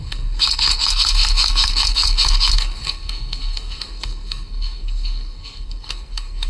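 Airsoft electric guns (AEGs) firing: a loud burst of rapid, evenly spaced shots lasting about two seconds, starting about a second in, then quieter shots that go on.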